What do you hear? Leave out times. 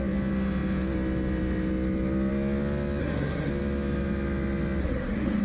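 Sport motorcycle engine running hard on a track lap. Its pitch climbs under throttle and drops sharply at each gear change.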